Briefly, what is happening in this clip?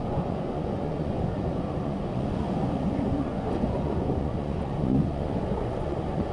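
Water rushing as a rider slides feet first down a fibreglass water slide, heard on a body-worn action camera, a steady rushing that grows a little louder through the ride.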